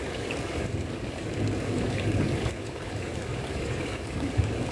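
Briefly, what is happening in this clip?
Steady heavy rain.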